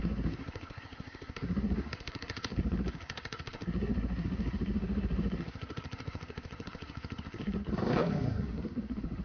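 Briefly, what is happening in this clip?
Kawasaki Z400's parallel-twin engine idling steadily through a Hotbodies MGP slip-on exhaust, heard close to the outlet.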